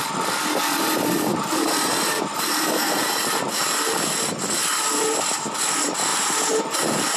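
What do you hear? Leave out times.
Wood lathe spinning a wooden vessel while a hand-held chisel cuts into it, a continuous scraping hiss of the tool on the wood broken by many brief dips.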